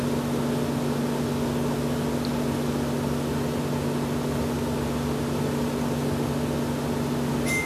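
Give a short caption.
Microwave oven running on the other side of a wall, giving a steady electrical hum.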